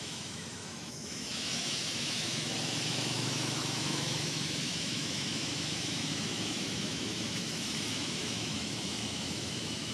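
Steady outdoor background noise: an even hiss with a low rumble underneath, growing a little louder about two seconds in and then holding steady.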